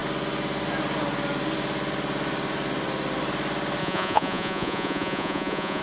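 A motor running steadily with a low, even hum, and one sharp click about four seconds in.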